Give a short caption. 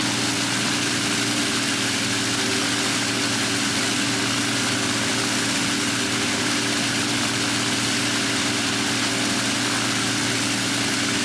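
Avro Lancaster NX611's four Rolls-Royce Merlin V12 piston engines running together on the ground, propellers turning, with a loud, even, unchanging engine note.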